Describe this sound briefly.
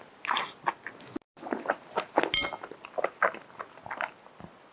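Close-miked mouth sounds of a person eating luosifen rice noodles: a quick run of short, irregular slurps and smacks as the noodles are sucked in and chewed, picked up by a clip-on microphone on the eater's top.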